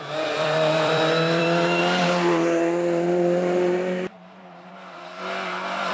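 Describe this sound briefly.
Rally car engine driven hard on the stage.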